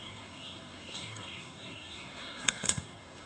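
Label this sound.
whiteboard marker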